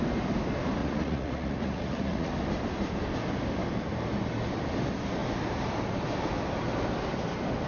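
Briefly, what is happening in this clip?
Freight cars of a Union Pacific mixed freight train rolling steadily past at a grade crossing, steel wheels running on the rails in a loud, continuous rumble.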